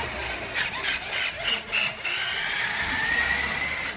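Remote-control toy dump truck's small electric motor whining as it drives. The pitch dips and then climbs slowly over the last two seconds, with a run of clicks and knocks in the middle. The sound cuts off suddenly near the end.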